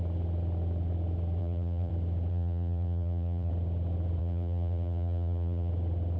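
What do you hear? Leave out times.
Cessna 150's Continental O-200 four-cylinder engine and propeller droning steadily at low power, heard inside the cabin.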